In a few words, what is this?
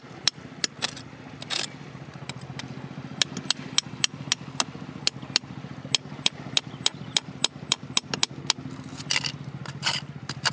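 hand tool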